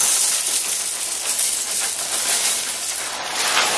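Crunchy Nut cornflakes poured from the box into a ceramic bowl: a steady, dry rattle and rustle of flakes landing in the bowl.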